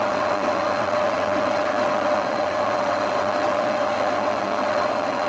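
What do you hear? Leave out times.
Canister vacuum cleaner switched on.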